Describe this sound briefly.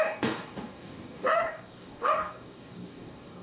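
A dog barking repeatedly.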